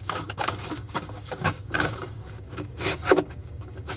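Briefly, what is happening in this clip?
Stiff brush scrubbing the wet, grimy inside of an LG washing-machine tub around its centre hub.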